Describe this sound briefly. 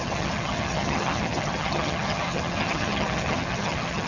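Shallow stream running over rocks: a steady rushing of water.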